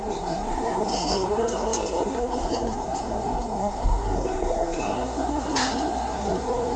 Haifa, Israel - Haifa bombed by Hizbullah
Recording in Haifa from the balcony on a summer's day of war sirens and bombs launched from the Hizbullah in Lebanon